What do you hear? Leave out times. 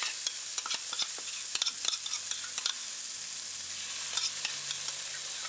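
Chopped onion and tomato masala frying in oil in a pan, a steady sizzle, with scattered short taps and scrapes of a wooden spoon stirring the pan and scraping chili paste from a bowl.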